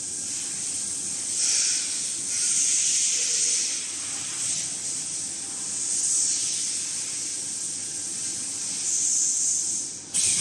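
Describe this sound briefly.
Napkin paper packing machine running with a loud, high hiss over a low hum; the hiss drops out briefly a few times.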